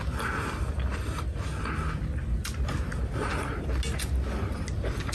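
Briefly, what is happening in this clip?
Eating sounds: chopsticks and a spoon clicking against a large ceramic soup bowl of chillies and noodles, with chewing and breathy puffs between bites.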